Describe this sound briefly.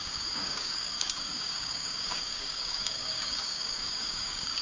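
Steady high-pitched drone of insects, with a few light clicks and rustles as twigs and plants are handled at the water's edge.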